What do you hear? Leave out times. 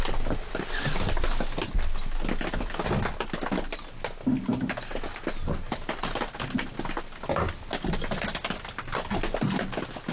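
Wood fire crackling in a small portable wood-burning stove, with irregular clicks and light knocks as pieces of wood are handled at its door.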